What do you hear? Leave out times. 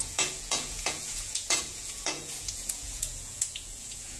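Oil sizzling in an iron kadai as garlic, dried red chillies and sliced onions fry, with a steel spatula stirring and tapping against the pan in quick runs of clicks.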